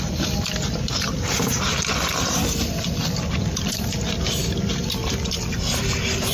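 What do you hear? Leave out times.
Eating with chopsticks from a small ceramic bowl: scattered light clicks of chopsticks against the bowl and chewing, over a steady low background rumble.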